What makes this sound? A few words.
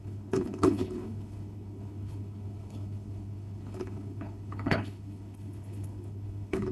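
spoon and bowl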